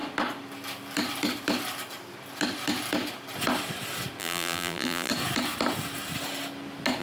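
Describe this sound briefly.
Cordless drill with a Forstner bit boring into hardwood.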